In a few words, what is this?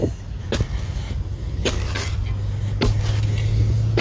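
spade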